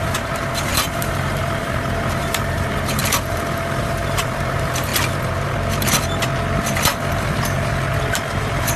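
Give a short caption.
Tractor engine running steadily while its side-mounted blade hoe works the vineyard soil, with frequent sharp clicks and knocks throughout.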